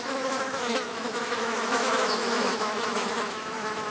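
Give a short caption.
Flies buzzing continuously, a droning hum that wavers in pitch and swells and fades in loudness.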